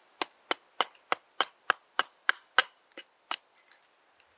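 Hultafors Ågelsjön mini hatchet chopping into a small piece of wood held upright on a chopping block: quick, light, sharp strikes about three a second, taking wood off to rough out a blank for carving. The chopping stops about three and a half seconds in.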